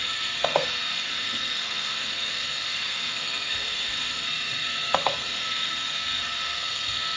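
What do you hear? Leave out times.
Seagate ST9235AG laptop hard drive spinning with a steady high-pitched whine.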